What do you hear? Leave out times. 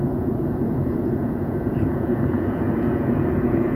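Hot-air balloon burner firing.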